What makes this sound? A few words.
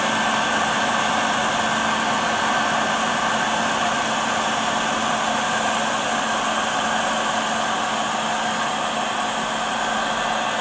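heat gun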